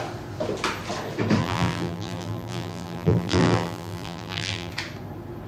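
Footsteps walking off, then a door shutting about three seconds in, the loudest sound here, followed by a few fainter knocks.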